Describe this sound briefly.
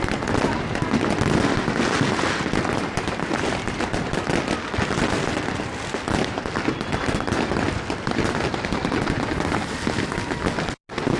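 Many consumer fireworks and firecrackers going off at once: a dense, irregular barrage of cracks, pops and bangs from rockets bursting overhead and ground fireworks.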